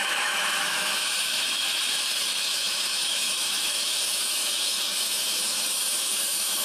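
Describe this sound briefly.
MD Explorer twin-turboshaft helicopter starting up on the pad: a steady turbine whine and hiss as the main rotor turns.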